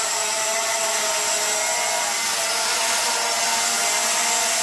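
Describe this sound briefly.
Holy Stone HS440 quadcopter hovering on altitude hold: its four small motors and propellers give a steady whining buzz.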